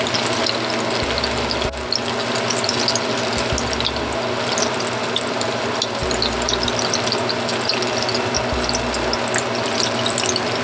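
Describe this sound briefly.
Onion pakodi (gram-flour fritters) deep-frying in hot oil in a pan: a steady sizzle full of quick crackling pops.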